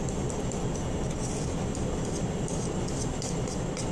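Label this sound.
clicking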